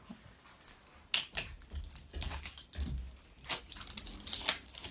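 Wrapping being peeled and crinkled off a toy surprise ball in the hands, a run of irregular small clicks and crackles.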